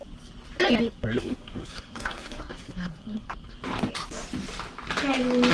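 Indistinct voices in a garage, with scattered small clicks and knocks of handling.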